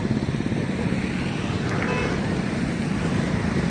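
Wind buffeting the microphone in a steady low flutter, over the faint rumble of a WAP-7 electric-locomotive-hauled passenger train approaching in the distance.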